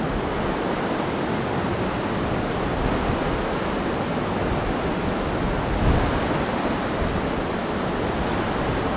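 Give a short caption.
Mountain stream rushing over boulders and rapids: a steady, unbroken roar of running water.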